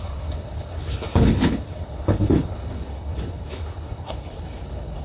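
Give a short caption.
A few short knocks as an aluminium spirit level is set against a door panel and repositioned.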